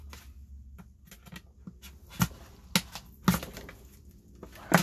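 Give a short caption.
Screwdriver prying at the seam of a black plastic panel.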